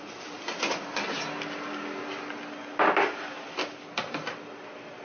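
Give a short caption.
Metal baking trays and oven parts being handled: a series of clanks and knocks.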